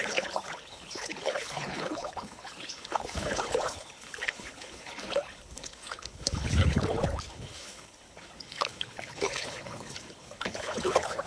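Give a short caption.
Canoe paddle strokes in calm water from an Old Town Pack canoe.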